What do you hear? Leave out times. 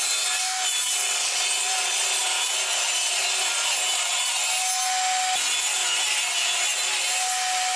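Benchtop table saw running and cutting a series of kerfs into a pine block, a steady whine over the cutting noise.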